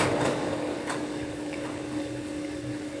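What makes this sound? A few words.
fan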